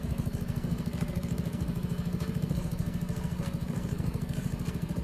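Yamaha NMAX 155's single-cylinder four-stroke engine idling steadily through an aftermarket R9 Alpha slip-on exhaust with its dB killer in, giving an even, pulsing exhaust note.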